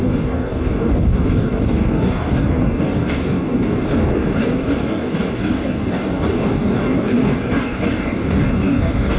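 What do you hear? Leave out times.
A train moving on the station tracks, making a steady rumble.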